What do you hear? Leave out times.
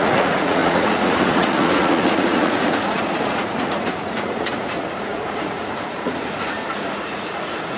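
SNCF diesel locomotive and the wagons of an inspection train rolling slowly past.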